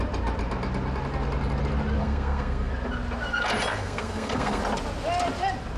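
A garbage truck's engine running steadily, with a short, loud burst of noise about two-thirds of the way in.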